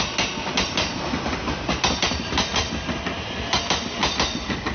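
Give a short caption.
A Taiwan Railways TEMU2000 Puyuma tilting electric train runs past close by. Its wheels clack over the rail joints.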